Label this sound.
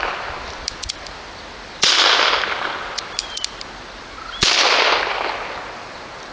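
revolver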